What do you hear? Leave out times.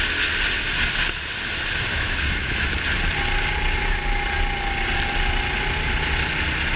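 Racing kart engine heard onboard at speed, its pitch climbing steadily as it pulls down the straights.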